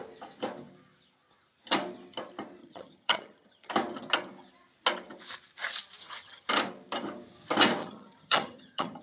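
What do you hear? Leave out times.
Irregular metal clanks and knocks, each with a short ring, from the rear brake parts of a Massey Ferguson 241 DI tractor being handled and fitted during a brake lining repair.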